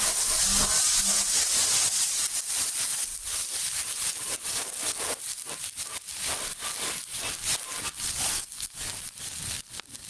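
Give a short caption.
Wheat grains roasting on a hot iron saj griddle.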